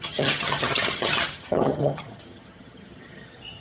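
A deck of tarot cards being handled between shuffles: a run of light clicks and taps of the cards for about the first second and a half, then much quieter.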